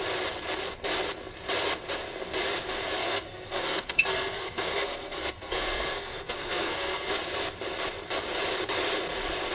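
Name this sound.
phone app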